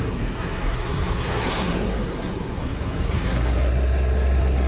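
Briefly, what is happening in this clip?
Wind and road noise on the camera microphone while riding a Honda Forza 350 scooter in traffic.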